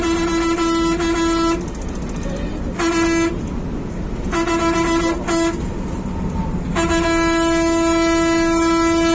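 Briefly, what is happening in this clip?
Volvo B11R coach driving at speed, heard from the driver's cab, with a steady engine and road rumble.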